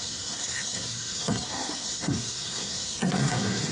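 Plastic knocks from handling inside an empty plastic IBC tote as a plastic bottle used to press down glued mesh is set down on the floor and a hot glue gun is picked up. There are three knocks, the loudest about three seconds in with a short clatter after it. A steady high insect chirring runs behind.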